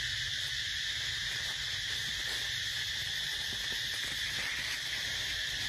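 Steady, unbroken high buzzing of an insect chorus, with no breaks or changes in level.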